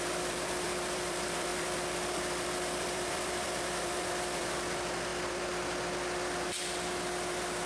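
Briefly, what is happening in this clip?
A LOVOL combine harvester's diesel engine runs steadily, with its reversible radiator fan working: a strong rush of air over the engine note.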